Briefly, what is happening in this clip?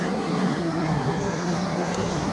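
TfL Rail Class 345 Aventra electric multiple unit pulling slowly out of the platform: a steady rumble of wheels on rail with the hum of its electric traction gear. Short high chirps recur over the top.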